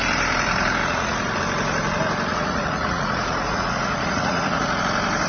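Mahindra tractor's diesel engine running steadily, the tractor working a rotary tiller in deep, flooded paddy mud.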